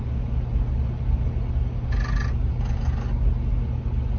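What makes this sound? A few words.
floppy disk drive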